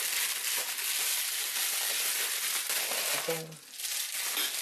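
Bubble wrap crinkling and crackling as it is handled and pulled open by hand, a dense run of small crackles that pauses briefly about three and a half seconds in.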